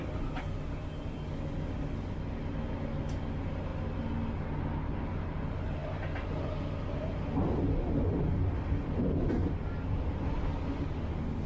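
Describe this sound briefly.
Diesel multiple unit running at a steady pace, its engine and running gear giving a constant low hum.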